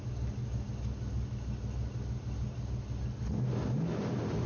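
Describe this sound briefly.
Truck engine idling through its newly installed exhaust and mufflers.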